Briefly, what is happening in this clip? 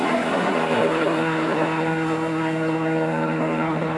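Light airplane powered by a Yamaha Phazer snowmobile engine driving the propeller through a reduction gearbox, flying overhead.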